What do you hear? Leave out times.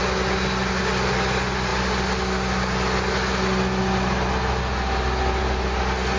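Heavy vehicle engines running steadily at idle.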